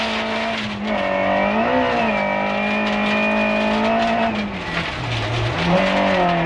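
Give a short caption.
Rally car engine at high revs heard from inside the cabin, with road noise.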